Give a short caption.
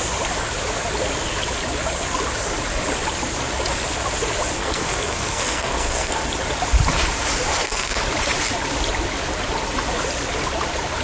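Shallow stream running over rocks, a steady rush of water.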